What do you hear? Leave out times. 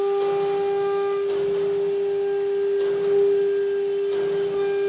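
CNC router spindle running at a steady high whine while its bit cuts shapes from acrylic sheet, with scraping cutting noise coming and going over the whine.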